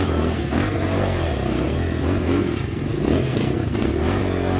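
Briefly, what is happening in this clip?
Off-road dirt bike engine running with revs rising and falling as it rides.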